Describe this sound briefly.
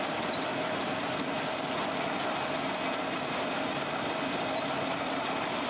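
Water-bottle labelling line running: a rotary labelling machine and conveyor carrying plastic bottles make a loud, steady mechanical clatter and hum, with a faint thin high whine.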